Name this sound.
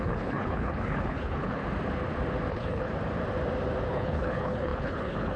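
ambient noise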